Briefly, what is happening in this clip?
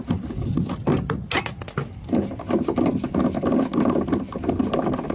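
Socket ratchet clicking as it turns the upper mounting bolt of a VW Golf Mk4 rear shock absorber. The clicks come in quick runs.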